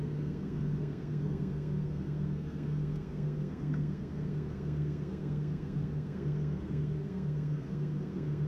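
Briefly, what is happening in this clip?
Steady cabin drone inside a Boeing 787 taxiing with its engines at idle: a constant low hum with a rumble under it.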